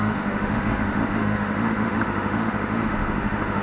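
Honda CBR600RR's inline-four engine idling steadily, with an even low hum.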